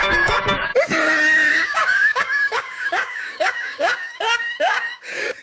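Loud laughter, ending in a quick run of short 'ha' pulses, about two or three a second, that cuts off abruptly near the end.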